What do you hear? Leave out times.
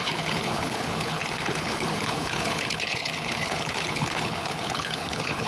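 LEGO Great Ball Contraption modules running together: a steady hum of small electric motors under a constant clatter of plastic balls and moving LEGO parts, with many small clicks and ticks.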